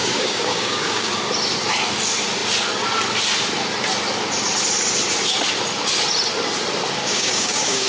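Outdoor insect chorus: a steady high buzzing, with two louder high-pitched buzzes of about a second each, roughly four and a half and seven and a half seconds in, and scattered light clicks.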